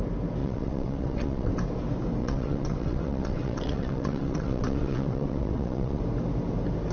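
Irregular light clicks from a computer mouse as the view is zoomed in, about a dozen spread unevenly, over a steady low electrical hum.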